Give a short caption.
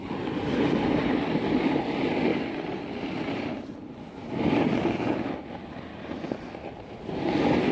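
Rushing, scraping noise of sliding down a groomed snow slope, with wind on the phone's microphone.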